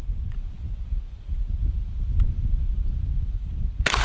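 Wind buffeting the microphone, a steady low rumble with a faint tick or two, ending in the sudden loud crack of a scoped rifle shot.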